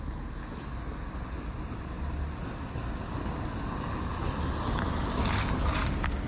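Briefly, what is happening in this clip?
Street traffic ambience with a low wind rumble on the microphone.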